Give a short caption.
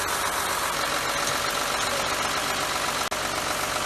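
Farm tractor's diesel engine idling steadily.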